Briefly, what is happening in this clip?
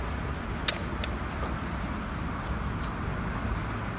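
Small gobies deep-frying in a pot of hot oil, a steady sizzle, with scattered sharp clicks of chopsticks against the aluminium pot and foil tray.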